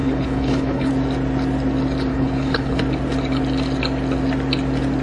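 A person chewing a mouthful of seaweed-wrapped rice with her mouth closed: faint scattered soft clicks over a steady low hum.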